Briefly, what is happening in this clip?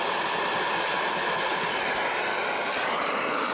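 Hand-held MAP gas torch burning with a steady hiss as its flame is played over an aluminum wheel rim, preheating the metal and burning out contaminants ahead of TIG welding.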